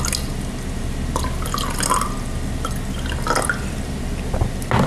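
Hot water being added to brown sugar in a cup, heard as scattered faint drips and small ticks rather than a steady pour, with a sharper knock just before the end.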